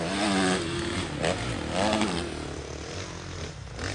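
Supermoto race motorcycles running on the track, engine pitch rising and falling as they rev through the corners, with a steady low engine rumble underneath.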